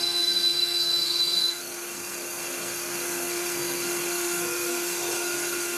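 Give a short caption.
CNC router spindle cutting into a wooden panel with its dust extraction running: a high whine over a steady machine hum.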